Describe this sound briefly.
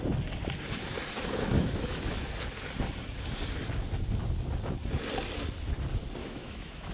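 Wind buffeting the microphone of a body-mounted action camera, with a snowboard scraping and hissing over packed, tracked snow at speed.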